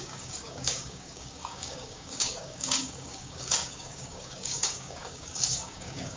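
Kitchen scissors snipping a green chilli into a pan: about eight short, crisp snips at uneven gaps.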